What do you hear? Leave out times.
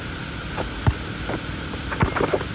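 Basketball bouncing on an outdoor asphalt court during a one-on-one drive.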